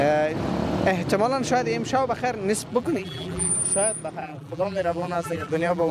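Men talking, with street traffic running underneath. A brief high squeak sounds about three and a half seconds in.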